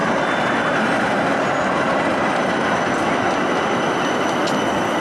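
Green-and-yellow Helsinki tram passing along the street, a steady rolling noise of its wheels on the rails. Faint high steady tones join in the second half, with one short click about four seconds in.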